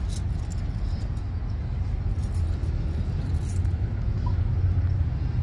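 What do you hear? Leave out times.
Wind buffeting a phone's microphone, a steady low rumble.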